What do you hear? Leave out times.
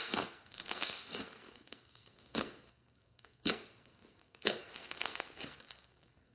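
Hands kneading, squeezing and poking floam slime (clear glitter slime mixed with foam beads).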